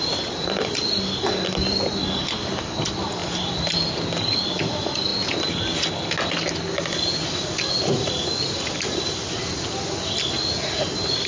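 Soft chewing and lip-smacking of children eating rice and chicken with their hands: irregular short wet clicks. Under it, insects chirp steadily at a high pitch.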